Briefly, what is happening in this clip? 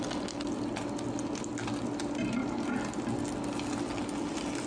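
Egg and glass-noodle patty frying in hot oil in a non-stick pan, a steady sizzle with a low hum underneath. Several sharp scrapes and taps of a slotted spatula come as the patty is folded and turned.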